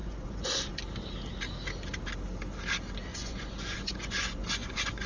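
Plastic utensil scraping and clicking against the inside of an almost empty fast-food side cup of rice, over a steady low hum. A short breathy rustle about a second in.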